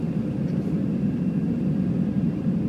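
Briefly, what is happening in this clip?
Steady cabin roar inside an Airbus A320 in the climb after takeoff: jet engine noise and rushing air, heaviest in the low range, with a faint steady hum above it.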